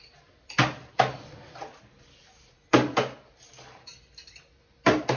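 Plastic water bottle flipped and landing on a tabletop again and again. The thuds mostly come in quick pairs as it hits and tips over, about every two seconds.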